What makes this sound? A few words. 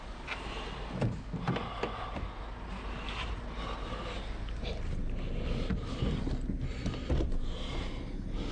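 vehicle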